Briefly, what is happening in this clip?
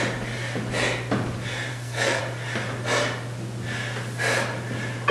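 A man breathing hard in a quick, even rhythm while doing kettlebell goblet squats mid-workout, with a few sharp knocks and a steady low hum underneath.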